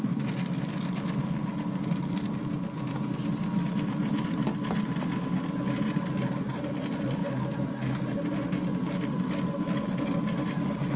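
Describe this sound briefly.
Delta 3D printer printing at high speed: its stepper motors buzz and chatter, the pitch flickering with every quick move, over a steady thin whine.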